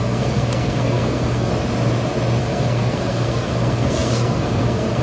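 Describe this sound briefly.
Hand steam iron pressing a folded edge of wool suit cloth.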